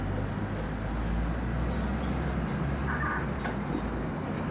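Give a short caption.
Jet engine noise from a Boeing 777-300ER's two GE90 turbofans as the airliner rolls down the runway.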